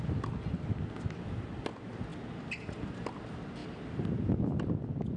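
Tennis balls struck by rackets and bouncing during a practice rally: a series of sharp pops, roughly a second apart. Wind rumbles on the microphone, heavier from about three and a half seconds in.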